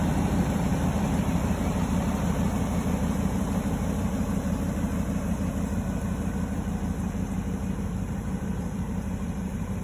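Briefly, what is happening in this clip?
1998 Chevrolet Silverado pickup's engine idling steadily.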